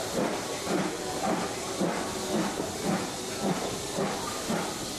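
Steam train running, heard from on board: a steady hiss with a regular beat about twice a second.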